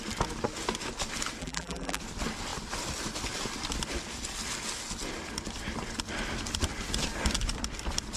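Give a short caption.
Mountain bike, a Specialized Enduro, rolling over a rough trail: a constant clatter and knocking of the bike and tyres over rocks and roots, with a steady low rumble underneath.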